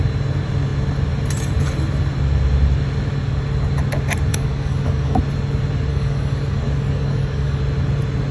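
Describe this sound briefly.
Steady hum of the Creality Ender 3 3D printer's fans.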